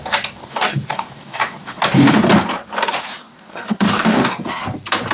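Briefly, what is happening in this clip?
HP Smart Tank 580/5100-series inkjet printer working through a level 2 printhead cleaning: its internal carriage and cleaning mechanism make a rapid, irregular series of clicks and clunks.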